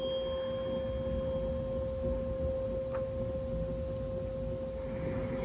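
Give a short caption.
A tuning fork, just struck, rings one quiet, steady pure tone.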